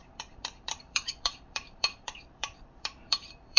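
A spoon scraping and clinking against a small glass bowl as diced onion is pushed out of it, a quick run of light clicks about five a second.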